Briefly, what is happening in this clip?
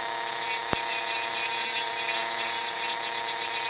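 Small wood lathe running with a steady motor whine while a carbide turning tool cuts a zebrano pen blank, giving a rough scraping hiss of shavings coming off.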